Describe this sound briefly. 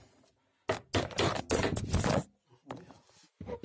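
Handling noise from a dropped recording phone.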